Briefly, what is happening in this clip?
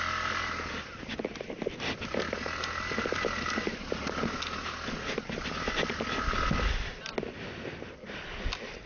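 Motorcycle engine running unevenly as the bike is worked up a rough, rocky slope, with many small knocks and clatters of stones and the bike over the ground.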